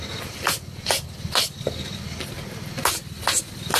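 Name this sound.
hand clapping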